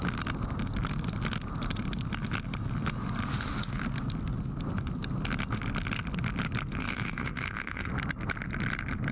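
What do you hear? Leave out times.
Loud, steady wind rush on the microphone of a camera mounted on a moving bicycle, with the tyres hissing over a wet road and scattered small crackles.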